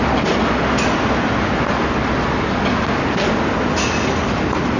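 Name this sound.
tennis ball machine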